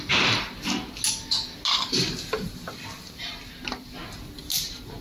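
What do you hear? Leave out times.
Hand tools and compression-tester fittings clicking and clinking irregularly against the cylinder head of a bare diesel engine as the gauge is moved to the next cylinder.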